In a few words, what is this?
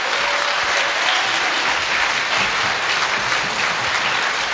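audience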